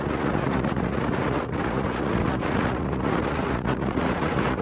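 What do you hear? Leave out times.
Strong wind buffeting the microphone: a loud, steady low rumble.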